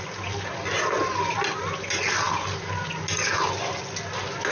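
A spatula stirring paneer and peas through a thick masala in a kadhai: faint wet scraping, with about four sharp clicks of the spatula knocking the pan.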